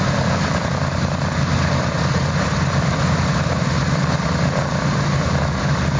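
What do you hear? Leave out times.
B-17 Flying Fortress's Wright Cyclone nine-cylinder radial engines idling with propellers turning: a loud, steady, low-pitched rumble.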